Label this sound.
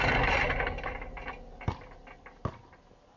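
basketball hoop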